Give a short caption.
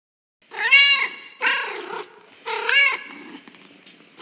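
Cat meowing.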